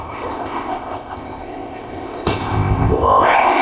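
A volleyball is struck sharply once about two and a half seconds in, the hit ringing in the large gym. Players and spectators then start shouting and cheering, getting louder toward the end.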